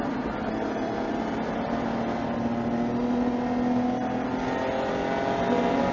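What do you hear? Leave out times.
BMW E30 325is race car's 2.5-litre straight-six at racing speed under load. Its pitch climbs and drops back again and again as the throttle goes on and off.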